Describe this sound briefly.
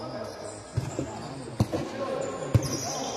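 Futsal ball being kicked and bouncing on a hard indoor court, with players shouting during play, all echoing in a large hall.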